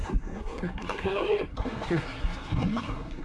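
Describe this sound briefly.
Water splashing and sloshing against a boat's hull as a fishing line is brought up to the surface, with wind buffeting the microphone.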